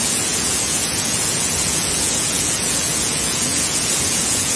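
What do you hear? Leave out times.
Small waterfall splashing steadily into a pool: a constant rushing hiss, strongest in the high register, with no change in level.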